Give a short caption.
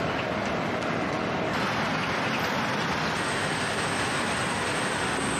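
City street traffic noise.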